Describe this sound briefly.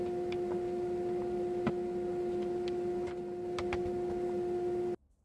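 A workshop machine motor hums steadily, with light clicks and knocks of camphor-laurel wood blocks being slid and bumped together on a metal saw table.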